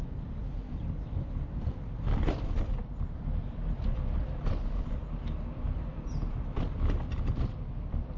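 Wind rumbling on the microphone of a moving bicycle, with rattles and knocks from the bike over bumps. There are three short, high chirps about two seconds apart.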